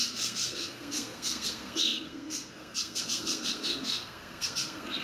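Domestic pigeons cooing low, with quick runs of high-pitched bird chirping over them.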